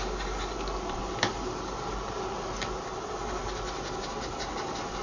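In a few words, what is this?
stencil brush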